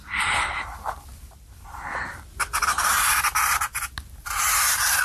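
Felt-tip markers drawing on paper, several separate strokes of up to about a second each.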